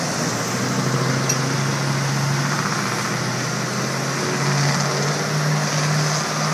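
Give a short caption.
Vehicle engine and road traffic noise.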